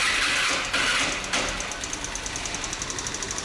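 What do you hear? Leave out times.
Petrol maxi-scooter being started on a weak battery.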